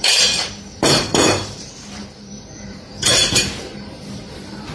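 Sharp knocks and clinks of a hand-held flour sieve and kitchen utensils against a wooden pastry board as flour is sifted onto shortcrust dough. They come in three short groups, with quiet pauses between.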